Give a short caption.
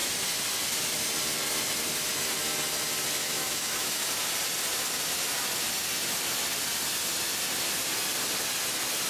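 Dodge Challenger SRT Hellcat's supercharged 6.2-litre HEMI V8 running under load on a chassis dyno, a loud, held engine tone at a fairly steady pitch.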